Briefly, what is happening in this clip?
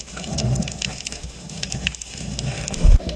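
Muffled underwater recording: irregular knocks, bumps and water movement against the camera.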